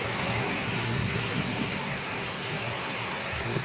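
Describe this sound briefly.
Heavy tropical downpour pouring steadily onto the street and roofs in a strong wind, with a low rumble underneath.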